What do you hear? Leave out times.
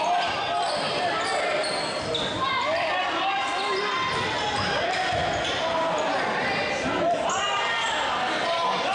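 A basketball bouncing on a hardwood gym floor during live play, under constant voices of players and spectators, echoing in a large gym.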